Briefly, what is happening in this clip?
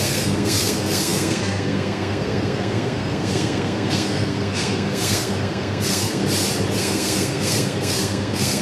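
Aerosol spray can hissing in many short bursts.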